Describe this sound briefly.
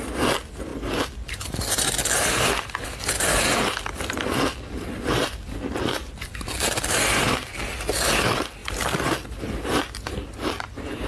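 Close-miked biting and chewing of fluffy, crumbly frozen ice.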